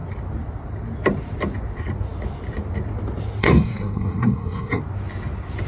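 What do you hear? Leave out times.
Spring-type radiator hose clamp being squeezed open with hose clamp pliers and slid back along the hose.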